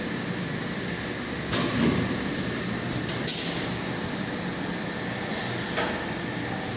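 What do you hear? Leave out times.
Plastic injection moulding machine running, a steady mechanical hum and hiss.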